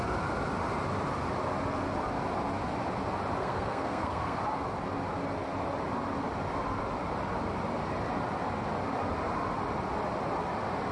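Steady, loud rushing ambience of a water park, with no single event standing out.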